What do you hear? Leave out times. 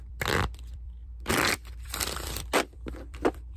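A deck of tarot cards being shuffled by hand, the cards riffling and snapping in irregular short bursts with brief pauses between.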